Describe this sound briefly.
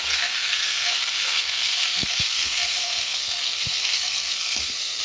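Chopped tomatoes and green chillies sizzling in hot spiced oil in a metal kadai: a steady frying hiss that starts as they hit the oil. A few light clicks come from a metal spoon stirring them.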